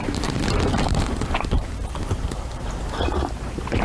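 Close-miked chewing of crisp homemade pizza crust: faint, irregular crunches and mouth clicks, one a little louder about a second in.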